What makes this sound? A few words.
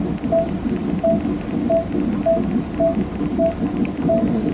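medical monitor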